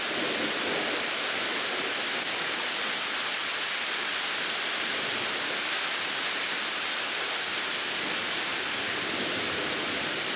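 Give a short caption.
Steady hiss of rain falling through a thunderstorm.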